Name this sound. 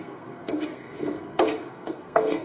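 spatula and pan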